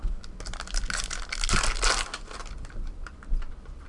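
Foil wrapper of a baseball trading-card pack being torn open and crinkled, loudest about two seconds in, with light clicks and flicks as the cards are handled.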